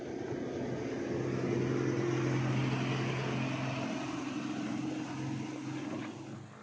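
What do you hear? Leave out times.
Mitsubishi Fuso 190 PS diesel trucks loaded with sugarcane running under load and driving past. The engine drone is steady and deep and swells as each truck nears.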